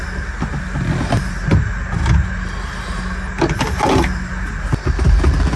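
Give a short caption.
Handling sounds in a bus's private seat compartment.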